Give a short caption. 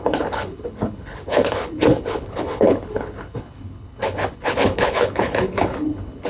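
A pointed tool scraping and prodding at the seal of a small cardboard box, with scattered scratches and rubs.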